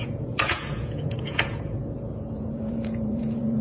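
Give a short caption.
Wooden spoon clicking against a small ceramic ramekin while scooping jelly.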